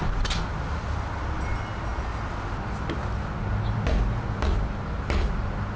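Light clicks and knocks from handling a mountain bike suspension fork and its front wheel, over a steady low rumble.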